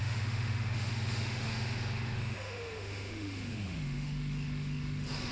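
Round vibrating screen running while it sifts metal powder: a steady low machine hum with hiss over it. A tone sweeps down in pitch once, about two and a half seconds in, then the hum settles again.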